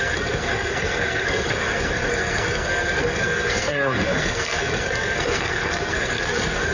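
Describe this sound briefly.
KitchenAid tilt-head stand mixer motor running steadily while its flat beater creams butter and cream cheese.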